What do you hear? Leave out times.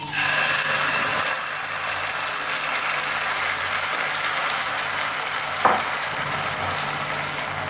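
Rava uttapam batter (semolina and curd with chopped vegetables) hitting hot oil in a nonstick frying pan.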